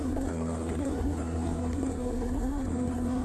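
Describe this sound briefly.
Kawasaki KSR110's air-cooled single-cylinder four-stroke engine held at high revs, its pitch creeping slowly upward as it accelerates along a straight.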